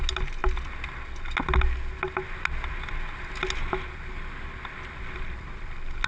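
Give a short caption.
Downhill mountain bike rattling over a stony dirt trail at speed: a constant clatter of sharp clicks and knocks from the bike and tyres.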